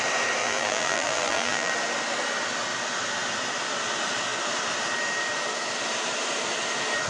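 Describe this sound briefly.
Handheld hair dryer blowing steadily: a constant rush of air with a thin high whine running through it.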